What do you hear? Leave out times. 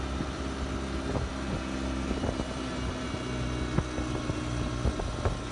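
The small four-cylinder engine of a vintage Morris Minor Semi-Sports open tourer running while driving along a lane.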